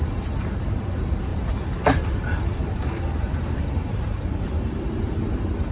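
A thrown Ka-Bar Short Tanto knife strikes a wooden target board once, with a single sharp thunk about one and a half seconds in.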